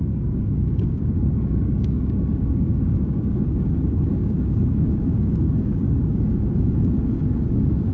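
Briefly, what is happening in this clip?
Airbus A330-300's engines spooling up to takeoff thrust, heard inside the cabin.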